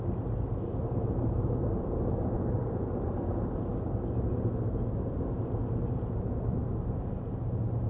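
Light bush plane's piston engine and propeller droning steadily as it flies low over the water.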